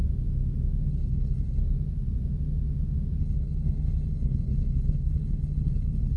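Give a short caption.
A steady low rumble or hum, with a few faint sharp clicks.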